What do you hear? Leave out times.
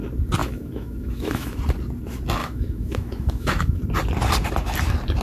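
A person biting into a spicy fried chicken sandwich and chewing it close to the microphone: many short, irregular mouth clicks and smacks.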